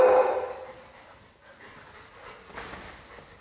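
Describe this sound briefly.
A dog barking in a rapid run of short, high-pitched barks during rough play-wrestling with another dog.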